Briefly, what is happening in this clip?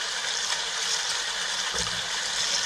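Shallow rocky mountain stream running, a steady rush of water.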